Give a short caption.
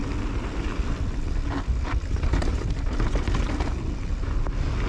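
2021 Santa Cruz 5010 mountain bike ridden fast over a dirt trail: wind rushing over the camera's microphone, tyres on the dirt and the bike clattering over bumps, with short knocks and rattles throughout.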